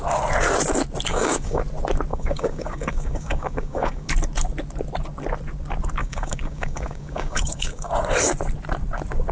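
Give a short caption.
Close-miked wet chewing and lip-smacking of braised pork belly and sauce-soaked lettuce: a run of short sharp mouth clicks.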